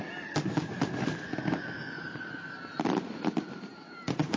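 Firework display shells and mines bursting in quick clusters of sharp bangs, three clusters in all. A long whistle, slowly falling in pitch, runs through the middle.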